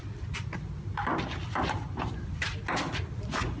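Table tennis ball being hit back and forth in a rally: several sharp clicks of the ball on paddles and table at uneven intervals.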